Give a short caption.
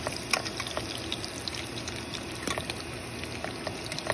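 Ground beef patties sizzling in hot oil in a pan: a steady hiss with frequent small crackles and pops.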